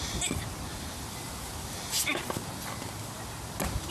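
Skateboard knocking against the sidewalk's curb edge: a few short knocks, the sharpest near the end.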